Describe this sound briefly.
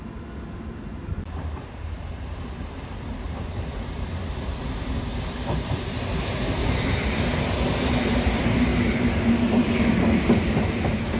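Trains at a station: steady rumble of wheels on the rails.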